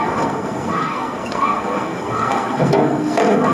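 Distant voices of players and coaches calling out across an outdoor football field, with a loud, sharp sound about three and a half seconds in.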